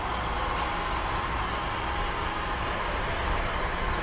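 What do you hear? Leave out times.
Steady rolling rumble of a long train of G-scale model passenger cars running along garden-railway track.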